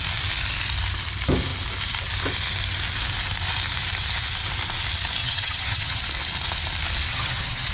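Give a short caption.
Porterhouse steak searing in a hot cast-iron skillet.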